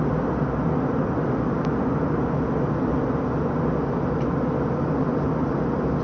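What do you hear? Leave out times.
Steady cabin noise inside an Airbus A321 airliner in cruise: a constant rush of airflow and engine drone.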